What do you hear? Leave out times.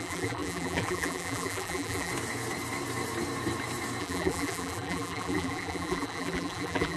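KitchenAid tilt-head stand mixer running steadily on speed 2, its dough hook kneading stiff pizza dough: an even motor hum and whine, with a few light knocks now and then.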